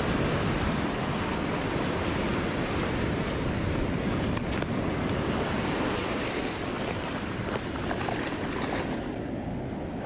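Shallow beach surf washing in over the sand, a steady rushing hiss that grows quieter in its upper part near the end.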